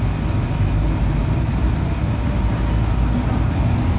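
Steady mechanical background rumble and hiss that runs evenly, with no distinct knocks or clicks.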